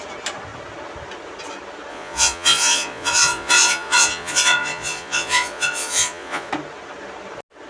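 Clinks and scrapes of metal against a cooking pot as the ice-cream mixture is poured out of it. It is a quick, irregular run of sharp ringing clinks that starts about two seconds in and lasts about four seconds.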